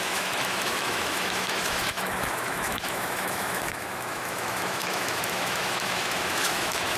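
Steady rain falling, an even hiss, with one sharp click about four seconds in.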